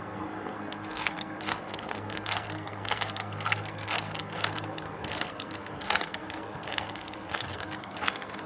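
Rubik's cube layers being turned by hand in quick succession: an irregular run of plastic clicks and rattles as the move sequence that solves the last two corners is carried out.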